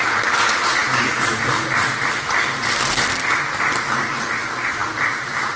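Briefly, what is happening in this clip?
Audience applauding.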